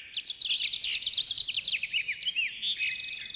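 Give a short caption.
Small birds chirping and singing in quick, repeated short notes.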